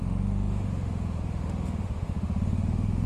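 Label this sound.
ATV engine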